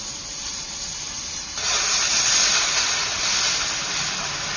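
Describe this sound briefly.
Oxygen–LPG cutting torch hissing steadily as its flame preheats a steel beam.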